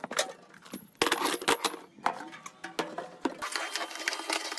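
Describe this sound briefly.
Clicks and knocks of things being handled.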